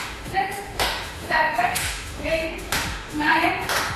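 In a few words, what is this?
clapping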